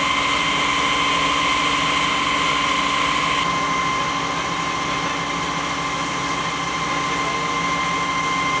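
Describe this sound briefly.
A parked fire engine running with a steady high-pitched whine over a low hum.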